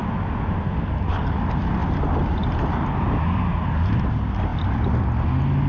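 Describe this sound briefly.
Steady wind rumbling on the microphone.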